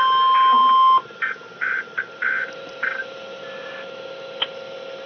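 Weather alert radio sounding the steady 1050 Hz alert tone of an Emergency Alert System tornado watch, with short beeps over it; the tone cuts off just under a second in. A few short beeps and a faint steady tone follow.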